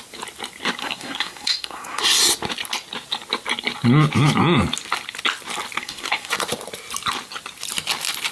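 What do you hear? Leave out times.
Chewing and crunching of a vegan taco salad bowl with a crisp tortilla shell, many sharp crunches in quick succession.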